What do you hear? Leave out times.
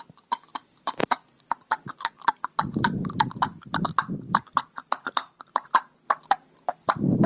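Horse grazing: rapid, irregular crunchy clicks of grass being torn and chewed, with a few low breathy snorts.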